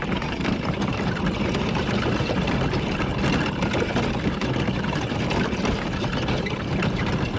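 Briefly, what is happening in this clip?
Wooden carriage cart rolling over a dirt track, a steady rumble of wheels with constant small rattles and knocks, with wind.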